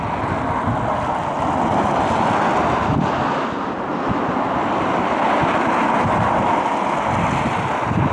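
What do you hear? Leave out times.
Cars passing on a snowy road.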